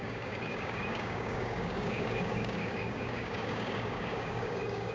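Tracked armoured personnel carriers on the move: a steady engine drone with track noise.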